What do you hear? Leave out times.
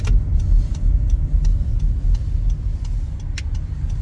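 Steady low road rumble of a car driving, heard from inside the cabin.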